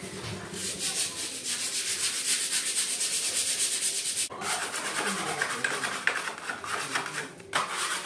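A painter's quick hand strokes rubbing against a plastered wall, a steady scratchy rhythm of several strokes a second, with a brief break about halfway through.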